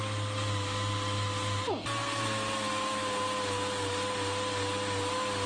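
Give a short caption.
Random-orbital (DA) sander running steadily against the steel firewall, sanding down hardened body filler, with a steady whine.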